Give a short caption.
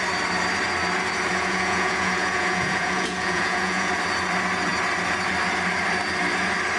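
Amada HA-400W automatic horizontal band saw running under power: a steady mechanical hum with several held tones that does not change.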